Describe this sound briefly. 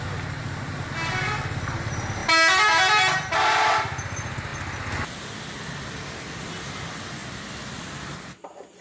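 Diesel engine of a long-distance coach running loudly as the bus pulls away.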